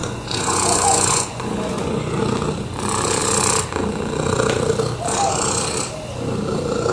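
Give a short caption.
Domestic cat purring steadily while being stroked.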